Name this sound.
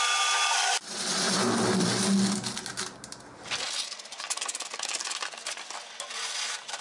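lathe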